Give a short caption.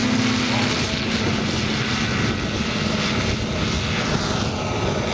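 Large-scale radio-controlled warbird model's piston engine opening up to full throttle.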